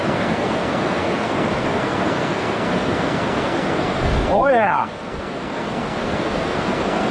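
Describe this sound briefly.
Fast river rapids rushing steadily over rocks and around a wading angler's legs.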